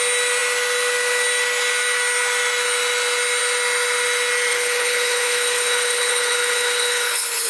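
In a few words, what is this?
rotary tool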